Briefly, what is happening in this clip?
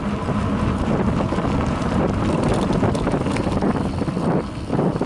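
Bicycle riding fast over a bumpy dirt track, heard from a camera mounted on the bike: a steady rumble and rattle from the tyres and frame over the ruts, with wind buffeting the microphone.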